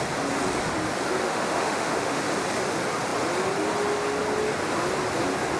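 Whitewater rapids of a theme-park raft ride channel, water rushing and churning over rocks in a steady, loud roar of noise.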